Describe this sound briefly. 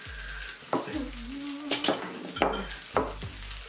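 Noodles being slurped and chewed close to the microphone, with repeated wet mouth clicks and smacks.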